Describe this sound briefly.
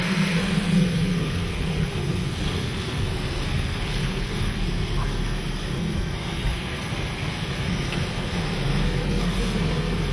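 Hurricane-force wind and rain buffeting a vehicle, heard from inside the cabin as a steady low rushing noise.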